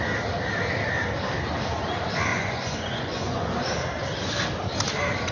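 Budgerigars chirping and chattering softly, with a few sharp clicks near the end.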